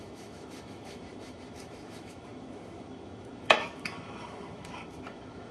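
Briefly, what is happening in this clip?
Knife sawing through the browned crust of a meatloaf, a run of faint rasping scrapes.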